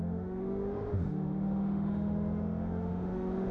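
VW Golf R MK7.5's turbocharged 2.0-litre four-cylinder, its exhaust resonator deleted and valves open in race mode, pulling under hard acceleration: the revs climb, drop sharply with a crack at a DSG upshift about a second in, then climb again. Heard from the cabin with wind noise from the open window.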